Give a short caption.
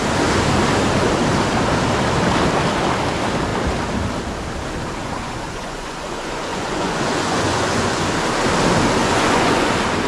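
Sea surf washing and breaking against rocks in long surges that swell and fade, with wind on the microphone.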